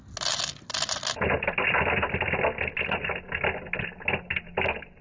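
Dry bean seeds trickling from a hand into the hopper of an EarthWay garden seeder: a dense, rapid clatter of small clicks that starts about one and a half seconds in and stops near the end. Two short rushes of noise come just before it.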